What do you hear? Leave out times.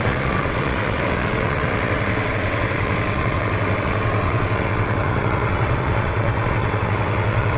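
Diesel tractor engines, a Fiat 480's among them, running steadily with a low throb as they work under load hauling a heavy sugarcane trolley.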